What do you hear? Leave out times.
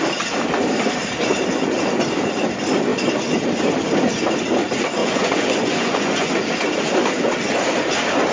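Passenger train coaches running at speed, heard from an open coach doorway: a steady, loud clatter of wheels on rails.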